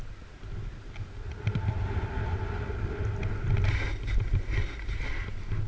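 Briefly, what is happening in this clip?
Wind rumbling on a GoPro's microphone as a snowboard rides downhill, with the board's edge scraping across packed snow in surges on each turn.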